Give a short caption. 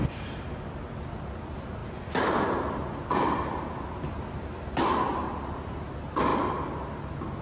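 Tennis rally.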